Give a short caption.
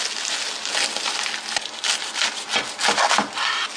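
Plastic cling wrap crinkling as it is pulled tight around a thick sandwich.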